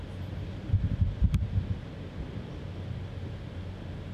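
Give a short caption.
Steady low hum of a large hall.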